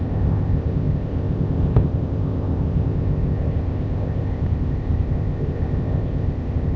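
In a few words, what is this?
light rail train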